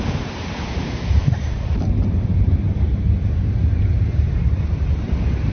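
Small sea waves washing onto a sandy beach, with wind buffeting the microphone; about a second in, the low wind rumble takes over from the hiss of the surf.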